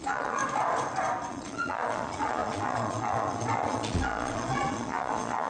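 Shelter dogs barking over and over, about two barks a second, with a dull thump about three and a half seconds in.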